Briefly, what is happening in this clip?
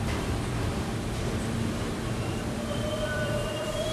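New York City subway train running on the tracks: a dense, steady rumble with irregular clicks from the wheels and a faint whine that falls slowly in pitch.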